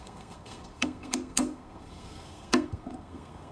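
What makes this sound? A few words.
drill press chuck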